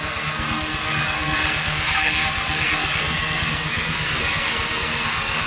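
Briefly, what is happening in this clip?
Homemade F450 quadcopter's four brushless motors and propellers buzzing in flight, the pitch rising and falling as the throttle changes.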